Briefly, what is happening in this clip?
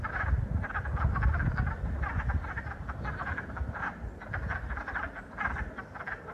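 Chorus of wood frogs: many short calls overlapping in a dense, continuous clucking, with a low rumble underneath.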